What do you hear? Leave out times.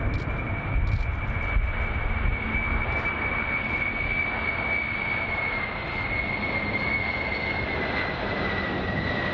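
Boeing 747 VC-25A's four CF6 turbofan engines on landing approach: a low, steady roar with a high whine that slowly falls in pitch as the jet passes.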